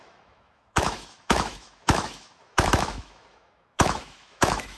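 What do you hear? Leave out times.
Gunfire from a competition shooter.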